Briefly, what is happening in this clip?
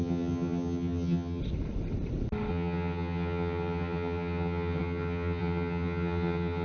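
Dragonfly ultralight aircraft in flight with its engine and propeller running, under a loud, steady rush of wind over an open-air microphone.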